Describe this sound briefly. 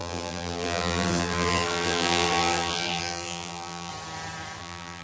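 Small two-stroke engines of racing motorized bicycles and mopeds, several at once, revving up and down as riders pass, getting louder and fading away.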